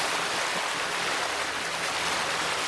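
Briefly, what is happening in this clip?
Steady rush of water churned up by a motorboat running at speed, with the engine's low hum faintly underneath.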